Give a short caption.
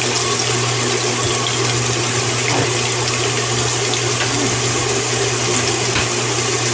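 Chopped garlic and onions sizzling gently in oil in a nonstick wok while a wooden spatula stirs them.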